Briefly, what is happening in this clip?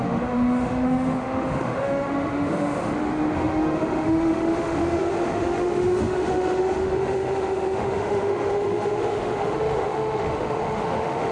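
A JR West 221 series six-car electric train accelerating away.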